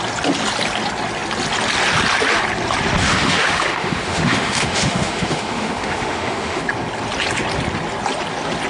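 Water washing and lapping against shoreline rocks, with wind; a louder wash swells up about one and a half to three and a half seconds in, and a few small knocks from handling come through.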